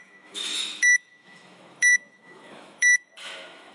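WOD Proof app's workout timer counting down: four short high beeps a second apart, then a longer, lower beep starting as it hits zero, the signal to start the workout.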